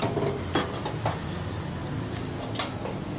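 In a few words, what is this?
cutlery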